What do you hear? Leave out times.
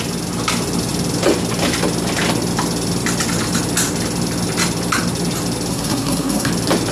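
Small clicks and knocks of hands handling the wiring and connectors of an automatic voltage regulator on a workbench, over a steady low hum.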